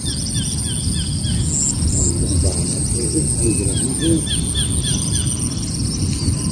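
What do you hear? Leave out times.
Outdoor field ambience: a steady high insect whine.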